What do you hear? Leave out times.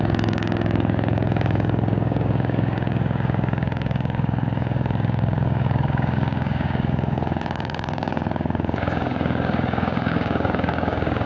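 V-22 Osprey tiltrotor's twin turboshaft engines and rotors running, a steady low drone.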